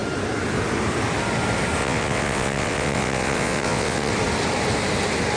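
Steady, even rushing of a muddy river flowing fast with rain from upstream.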